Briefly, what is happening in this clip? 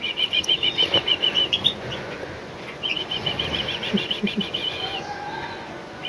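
A brood of songbird nestlings, a few days old, giving begging calls to be fed.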